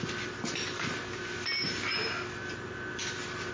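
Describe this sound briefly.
Metal clanks and clinks as a starter motor and tools are handled against a diesel engine block.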